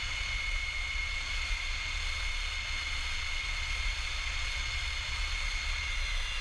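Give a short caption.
F-100 Super Sabre's J57 turbojet running steadily: a high whine over a low rumble.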